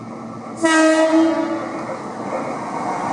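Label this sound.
electric train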